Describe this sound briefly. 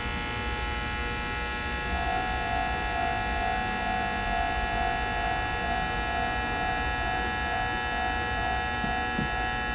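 Station train-approach indicator sounding its warning.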